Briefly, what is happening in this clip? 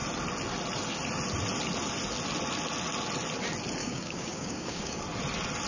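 Salmon fillets frying in a pan on a gas camp stove, a steady sizzle and burner hiss, with wind buffeting the microphone.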